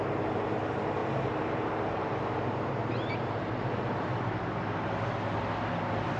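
Steady rumble and hum of a stopped freight train's diesel locomotives idling, mixed with distant road traffic. A short bird chirp sounds about three seconds in.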